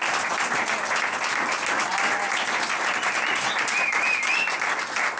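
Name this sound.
applause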